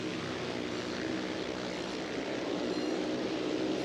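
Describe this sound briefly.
Speedway motorcycles' 500cc single-cylinder methanol engines running hard on the track, a steady engine drone whose pitch wavers slightly.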